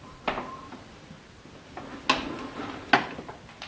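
Slow footsteps on a hard corridor floor: three sharp, irregularly spaced steps, the loudest near the end.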